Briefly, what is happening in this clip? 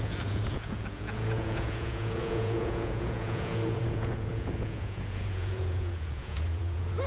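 Jet boat engine running under load while the boat powers through rapids, with rushing whitewater and wind buffeting the microphone. The engine note steps up and down several times as the throttle changes.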